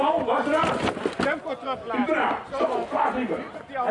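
Talking and calling voices over crowd noise, with a few sharp knocks about a second in.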